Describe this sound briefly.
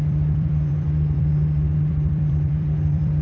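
A loud, steady low hum of running machinery, one unchanging pitch with fainter higher overtones, with a few faint ticks.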